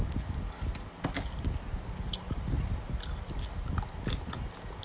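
Small plastic sauce sachets being cut open with scissors and handled: a scatter of short clicks and crinkles over low bumps.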